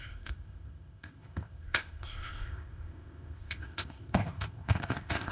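Light handling clicks of a plastic water bottle and snack packet, with one sharp click about two seconds in, then denser crackling near the end as a foil crisp packet is handled.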